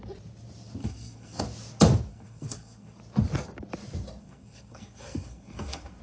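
Scattered knocks and rustles of plush toys and a handheld phone being moved about, the loudest about two seconds in, over a faint steady low hum.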